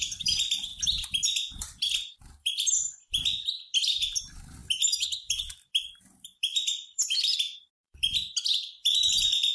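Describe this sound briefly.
European goldfinches, a mixed flock of males and females, twittering in rapid, overlapping chattering calls, the flock chatter that bird keepers play to prompt caged male goldfinches to sing.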